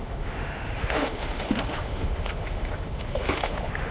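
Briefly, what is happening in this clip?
Water splashing and sloshing at the side of a plastic kayak in short, irregular bursts as a striped bass is drawn to the surface and grabbed by hand, with wind on the microphone.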